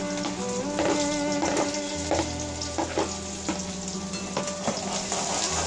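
Chopped onions sizzling as they fry in hot oil with cumin in a kadhai. A metal spoon scrapes them off the plate and stirs them in the pan, making regular sharp clicks about every half to three-quarters of a second.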